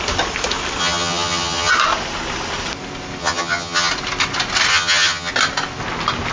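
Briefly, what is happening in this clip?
Yellow aluminum pots of spicy braised cutlassfish boiling over gas burners, a steady bubbling.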